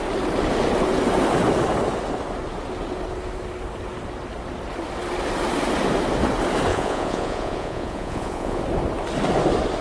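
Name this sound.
waves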